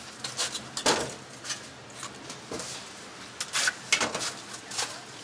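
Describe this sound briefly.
Food-stall clatter: scattered short knocks and clicks from bread, bowls and utensils being handled, over steady background street noise.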